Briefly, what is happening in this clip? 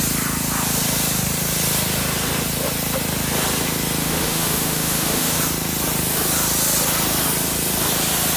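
Pressure washer jet spraying steadily against a car's body, blasting snow and water off it, with a steady low hum underneath.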